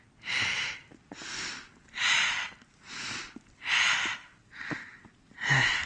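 A person walking through snow: an even rhythm of noisy swishes, a little more than one a second and alternately stronger and weaker, with faint crunches between them.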